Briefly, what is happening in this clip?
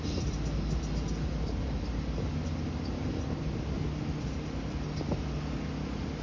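Towing boat's engine running steadily under way, with the rush of water from its wake and wind buffeting the microphone.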